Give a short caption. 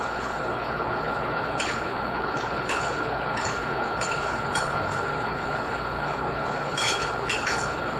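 Metal spoon and fork clinking and scraping against a ceramic plate: about a dozen scattered light clinks over a steady background hiss with a faint high hum.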